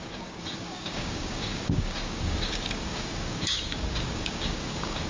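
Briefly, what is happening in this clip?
Chopsticks clicking and tapping against a ceramic plate and abalone shells as food pieces are set down: scattered light clinks, a few louder than the rest.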